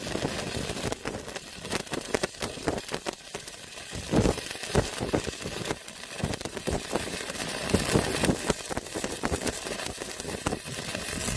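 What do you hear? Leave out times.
Stick-welding arc from a Paton ECO-200 inverter welder burning an E6013 rod.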